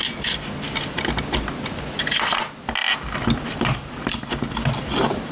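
Small metal clicks and clinks from a Kodak Retina Ia camera body being handled as its top cover is lifted off, with a brief scratchy rasp a little past two and a half seconds in.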